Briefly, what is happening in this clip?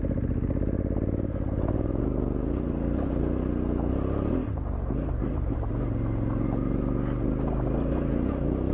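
Honda CRF1100L Africa Twin's parallel-twin engine pulling at low speed up a loose, rocky track, its note rising and falling, with stones clattering and scraping under the tyres.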